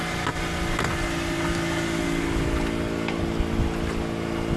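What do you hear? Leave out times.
Small fishing boat's engine running steadily.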